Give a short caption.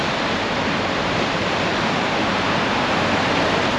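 Steady outdoor rush of sea surf and wind, with wind buffeting the microphone.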